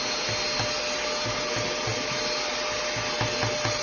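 Handheld mini vacuum cleaner running steadily with a constant whine, sucking up spilled cake crumbs.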